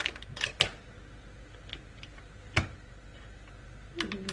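Scattered light clicks and taps of plastic and a knife against a plastic cheese tub as its lid is held back and the white cheese is cut inside it, with a cluster of clicks in the first second and one sharper tap near the middle.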